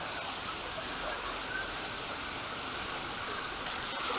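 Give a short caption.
Steady rush of flowing and splashing water on a water-park slide tower, with water pouring down the slide flumes and falling onto the deck.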